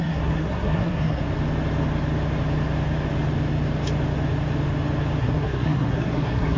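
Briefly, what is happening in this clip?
Semi-truck's diesel engine droning steadily inside the cab, with road and tyre noise.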